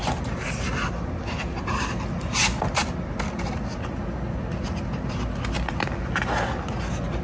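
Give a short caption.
Pages of a hardcover picture book being opened and turned by hand: several brief paper rustles and brushes.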